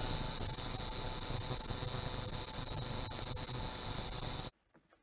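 Electric bedside alarm clock ringing with a steady high-pitched ring. It cuts off suddenly as it is switched off about four and a half seconds in, followed by a couple of faint clicks.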